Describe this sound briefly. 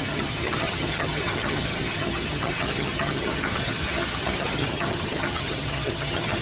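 Automatic soft-close hinge assembly machine running: a steady clatter of many small metal clicks and knocks over a constant air hiss from its pneumatic cylinders.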